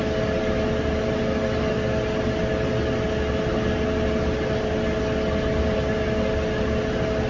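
Steady mechanical hum and rush of air from commercial kitchen ventilation, with two constant tones over a low rumble.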